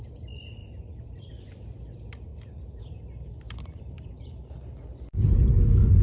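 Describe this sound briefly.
Birds chirping.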